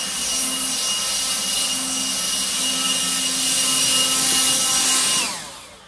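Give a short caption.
Handheld leaf blower running steadily with a high fan whine.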